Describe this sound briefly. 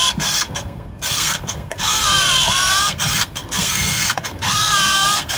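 Canon Autoboy Epo compact film camera's power zoom motor whirring in about seven short runs as the 28–90 mm lens is driven in and out. Its whine bends up and down in pitch within each run.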